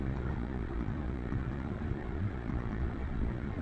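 Steady low background noise, a rumble with a faint hiss and no distinct events.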